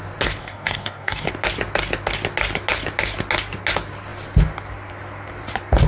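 Romance Angels oracle cards being shuffled overhand by hand: a run of quick card slaps, about three a second, then a couple of louder knocks later on.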